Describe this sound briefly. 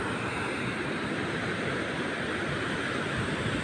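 Water released from the dam's spillway rushing and churning in the river below, a loud, steady rush of white water.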